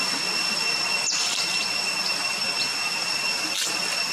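Forest ambience dominated by a steady, high-pitched insect drone held on one pitch, with a brief falling chirp about a second in and a single short click near the end.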